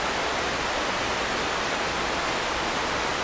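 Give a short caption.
Steady hiss from the sound system or recording feed, with a low hum underneath and nothing else.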